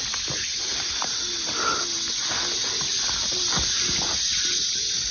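Steady high-pitched hiss of an insect chorus in summer woodland, with a few faint ticks; it drops away near the end.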